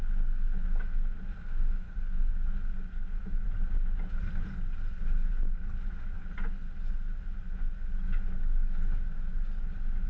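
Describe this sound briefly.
Pickup truck driving along a rough dirt forest track towing an off-road camper trailer: a steady, loud low rumble of engine and tyres that wavers with the bumps, with a few faint knocks from the load, heard from a camera mounted on the truck.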